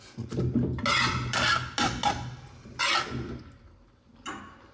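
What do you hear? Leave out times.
Metal spatula scraping and clanking against a wok-style frying pan as fried fish and sauce are scooped out and onto a plate.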